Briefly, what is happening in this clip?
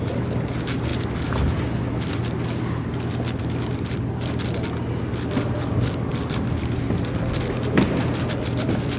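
AoShi WRM 6x6 speedcube being turned fast, its plastic layers giving a rapid, irregular run of clicks and clacks, over a steady low hum from the hall.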